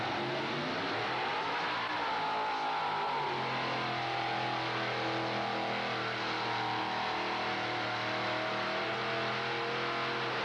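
Multi-engine modified pulling tractor running under full load as it drags the weight-transfer sled. The engine pitch wavers and climbs over the first couple of seconds, then holds steady at high revs.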